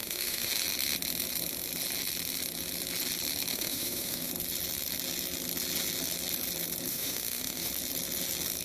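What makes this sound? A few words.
welding arc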